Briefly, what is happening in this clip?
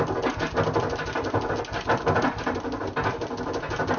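A drum sample on a vinyl record scratched back and forth on a turntable in rapid Kermit scratches, two chirps and a half-speed flare each, with the mixer's crossfader chopping the sound into a quick run of short cuts.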